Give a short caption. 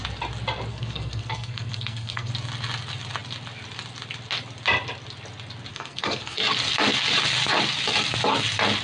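Sliced onion, ginger and garlic sizzling in hot oil in a metal wok as the sauté base is started, with a spatula clicking and scraping against the pan as they are stirred.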